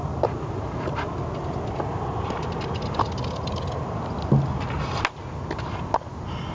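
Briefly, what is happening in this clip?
Steady outdoor background noise.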